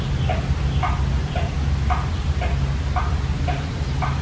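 Even tick-tock ticking, about two ticks a second, alternating a lower and a higher tick like a pendulum clock, over a steady low hum. A sharper single click comes near the end.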